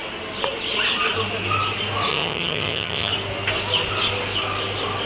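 Homemade electric outboard motor running, a low steady hum that starts about a second in, with birds chirping in the background.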